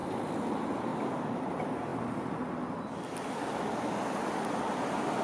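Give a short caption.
Steady rumble of a train on the line: a train running away along the track.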